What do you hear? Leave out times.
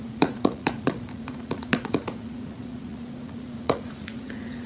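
Small plastic hair-wax jar being handled with long fingernails.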